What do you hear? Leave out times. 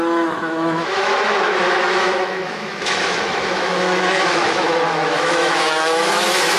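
Škoda Fabia R5 rally car's turbocharged 1.6-litre four-cylinder engine revving hard at full throttle, its pitch climbing and dropping again with each upshift as the car accelerates past.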